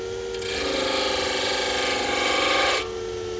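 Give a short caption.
Electric disc sander grinding a piece of ivory.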